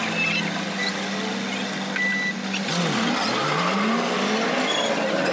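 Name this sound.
engine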